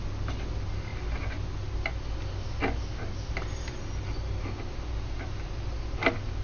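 Soldering iron tip melting a metal screen patch into a plastic taillight housing: faint, irregular small clicks and crackles, over a steady low hum.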